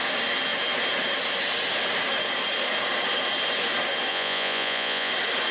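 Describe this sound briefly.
Boeing 777 twin-engine jet airliner's engines running: a loud, steady jet roar with a thin, high, steady whine over it.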